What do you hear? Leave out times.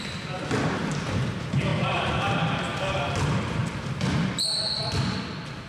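Basketball being dribbled and bounced on a wooden gym floor during live play, with short high squeaks of sneakers and players' voices calling out, all echoing in a large hall.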